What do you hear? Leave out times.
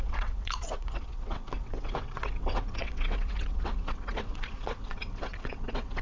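Close-miked eating of raw Arctic surf clam: wet biting and chewing with many sharp mouth clicks, over a steady low hum.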